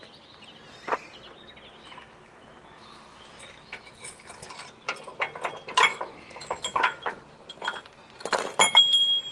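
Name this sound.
metal fittings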